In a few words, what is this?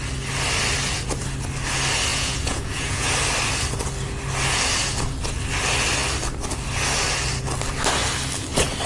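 slime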